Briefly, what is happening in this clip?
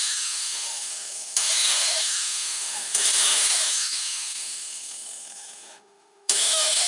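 Biscuit jointer (plate joiner) switched on and plunged into the hardwood chair pieces, run after run: each starts suddenly with a high motor whine and dies away as the motor winds down. Knocks and clicks of the wood being handled come between the runs.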